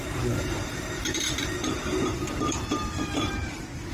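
Sharp metal clinks and knocks, some ringing briefly, as an individual cylinder head of a WD615 diesel engine is handled and set down on the engine block. A cluster of them comes about a second in, then a few more spaced out.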